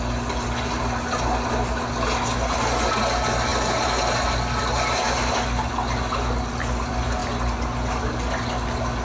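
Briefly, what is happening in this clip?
Water trickling and bubbling steadily from an aquarium video playing on a TV, with a steady low hum underneath.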